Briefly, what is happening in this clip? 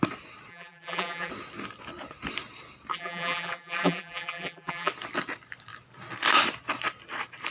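Clear packing tape and plastic wrapping being peeled and torn off a parcel by hand.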